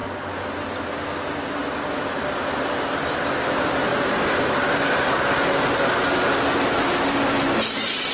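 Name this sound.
train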